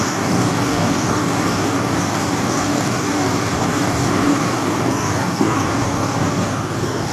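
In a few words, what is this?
corn sheller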